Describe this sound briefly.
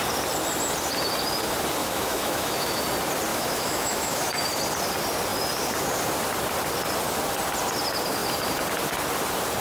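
Great spotted woodpecker pecking at tree bark, scattered faint taps over a steady outdoor hiss, with small birds chirping faintly and high-pitched in the background.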